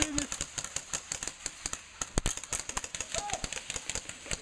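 Airsoft rifles firing in rapid, irregular shots, several at once, with one sharper, louder crack about halfway through.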